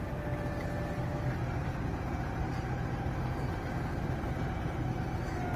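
Case IH Puma 230 CVX tractor's six-cylinder diesel engine running steadily under load as it pulls a three-furrow plough through hard soil. A faint high whine sits above the low engine drone at times.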